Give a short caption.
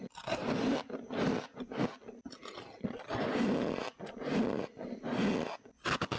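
Freezer frost being bitten and chewed close to a clip-on microphone.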